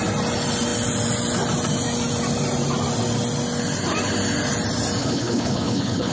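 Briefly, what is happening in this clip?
Gas torch flame hissing steadily as it melts the lead lugs of battery plates.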